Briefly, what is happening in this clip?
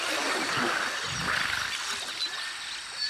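African elephant bathing in a lake.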